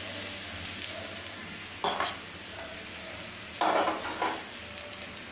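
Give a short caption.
Hot tempering oil with mustard seeds, dal, dried red chillies and curry leaves scraped from a small steel kadai onto wet ground ivy gourd chutney, sizzling in three waves that flare up and fade. A metal spoon clinks and scrapes against the pan and bowl several times.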